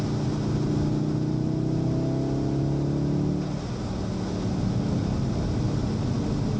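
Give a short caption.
2014 VW Golf VII R's turbocharged 2.0-litre four-cylinder heard from inside the cabin, its pitch rising and falling as it revs up and eases off through corners, over steady road noise.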